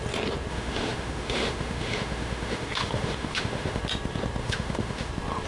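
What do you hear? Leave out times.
Biting and chewing crunchy Oh! Gamja potato snack sticks: sharp crunches come in scattered clusters, with quieter chewing between them.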